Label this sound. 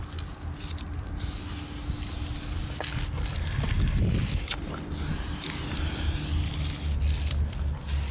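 spray can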